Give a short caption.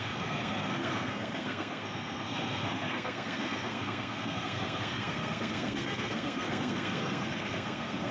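Coaches of the Geetanjali Superfast Express rushing past at speed.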